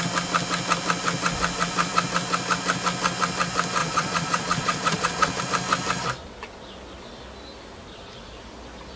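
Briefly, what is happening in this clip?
Bernina 117-K electric sewing machine stitching: motor hum under a rapid, even clatter of needle strokes.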